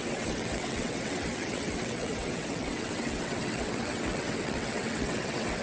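Steady rushing of a flowing hill stream.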